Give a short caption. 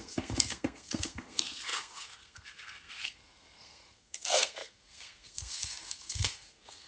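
Paper stickers and sticker sheets rustling and being peeled off their backing, in several short bursts with quiet gaps between.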